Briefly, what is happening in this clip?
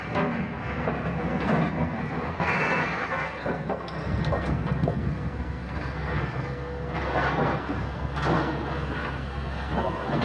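SANY hydraulic excavator working a pile of broken rock: its diesel engine runs steadily under load while the steel bucket scrapes, scoops and dumps the stone, with repeated clattering and crashing of rock against rock and against the steel tipper body.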